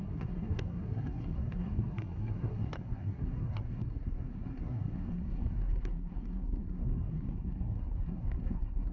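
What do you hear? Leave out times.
Jet airliner cabin noise during landing.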